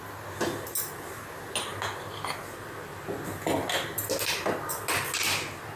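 Scattered light clicks and clinks of metal kitchenware, a dozen or so, coming thicker and louder in the second half, the loudest about five seconds in, over a faint steady hum.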